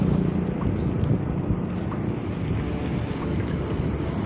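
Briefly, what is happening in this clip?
Wind buffeting the microphone while riding a bicycle.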